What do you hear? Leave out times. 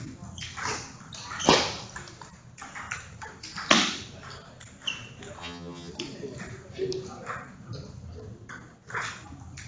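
Table tennis rallies: the ball clicks sharply off the paddles and the tabletop in quick back-and-forth exchanges, with short breaks between points.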